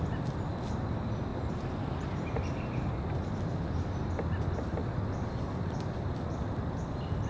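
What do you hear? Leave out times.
Outdoor field ambience.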